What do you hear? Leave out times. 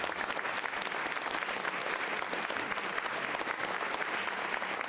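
An audience applauding steadily after a lecture: the dense, even clatter of many hands clapping in a large hall.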